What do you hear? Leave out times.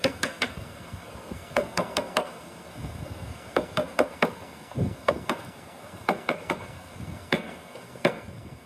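Wooden mallet striking a chisel driven into a clamped block of wood: sharp knocks in quick runs of three to five blows, with short pauses between runs.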